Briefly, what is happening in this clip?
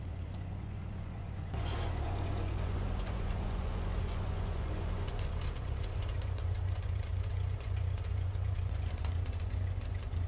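1946 Ford 2N tractor's four-cylinder flathead engine running steadily as the tractor is driven up close, its head gasket newly replaced.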